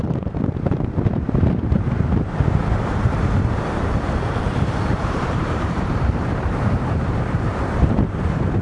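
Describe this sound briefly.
Wind buffeting the microphone inside a moving car, over the steady rumble of the car and its tyres on the road.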